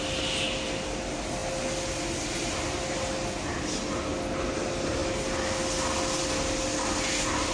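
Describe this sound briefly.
Binbao SCL sheet cutting machine running steadily as 115-micron PET film feeds over its rollers: an even mechanical rush with a steady hum underneath.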